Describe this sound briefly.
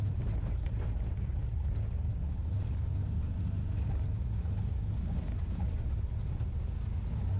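Steady engine drone and tyre rumble heard from inside the cab of a side-by-side utility vehicle driving along a gravel track, with scattered small rattles and knocks.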